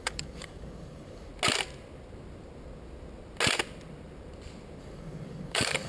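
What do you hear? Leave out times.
Tokyo Marui G36C recoil-shock airsoft electric gun firing single shots: sharp cracks at uneven intervals, some in quick pairs.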